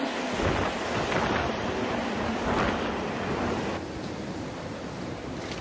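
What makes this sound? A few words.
wind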